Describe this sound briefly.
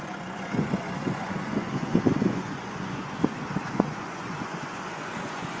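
A 1995 Mazda Miata's 1.8-litre four-cylinder engine idling steadily.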